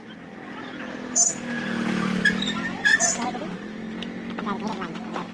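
A motor vehicle's engine passing by, swelling over about a second, holding, then fading, with two short sharp high-pitched bursts near the middle.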